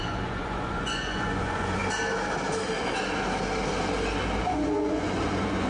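Passenger test train running past at speed: coaches rumbling over the rails, with scattered short wheel squeals and clicks, under the steady low drone of the EMD GP40-3H diesel locomotive pushing at the rear. The sound grows slightly louder towards the end as the locomotive nears.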